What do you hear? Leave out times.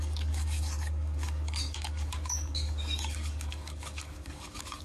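Toothbrush scrubbing a husky's teeth: scraping bristles with scattered sharp clicks, over a steady low hum.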